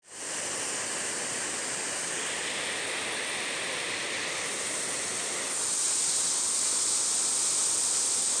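A large waterfall rushing, a steady, loud wash of white water pouring over rock ledges into a foaming pool. It grows a little louder and hissier about halfway through.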